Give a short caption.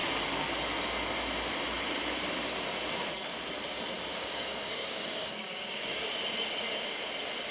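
An ÖBB Desiro diesel railcar pulling away.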